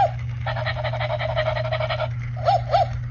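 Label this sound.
toy dog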